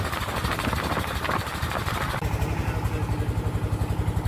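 A boat engine running with a fast, even low thumping. About two seconds in the higher noise drops away and the thumping goes on steadier.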